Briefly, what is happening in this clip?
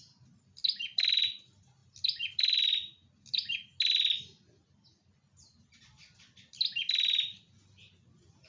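Female prenjak (prinia) calling: sharp, high chirps in quick clusters of two to five, with short pauses between the clusters.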